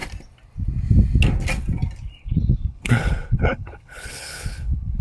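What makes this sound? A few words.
knife cutting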